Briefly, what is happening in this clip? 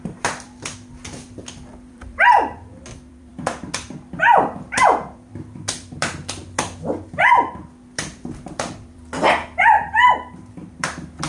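A woman imitating a dog's barking, about a dozen short, high barks that drop in pitch, some single and some in quick twos and threes, meant to coax a puppy into barking. Sharp slaps of hands on the floor come between them.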